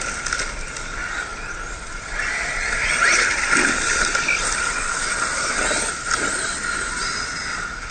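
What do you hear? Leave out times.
Electric radio-controlled car running over a forest dirt track: faint hissing tyre and drivetrain noise.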